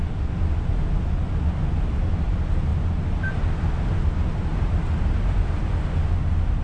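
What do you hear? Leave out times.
Steady cabin noise of an Isuzu Erga city bus cruising on a rain-soaked road: a constant low engine and drivetrain rumble under a broad hiss of tyres on wet asphalt and rain.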